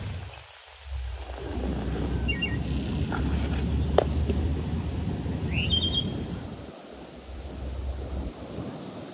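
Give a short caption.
Small birds chirping at intervals, short repeated calls, over a steady thin high tone.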